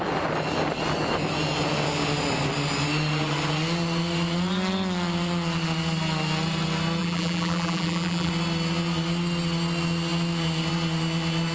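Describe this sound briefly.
Multirotor FPV drone's electric motors and propellers whining steadily, heard close up from its onboard camera.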